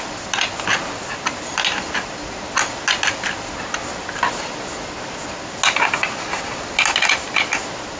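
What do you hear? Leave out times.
Scattered sharp metal and plastic clicks and taps as a small flat wrench works a brass antenna connector nut tight on a plastic remote-control shell.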